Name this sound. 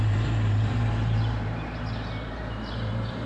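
birds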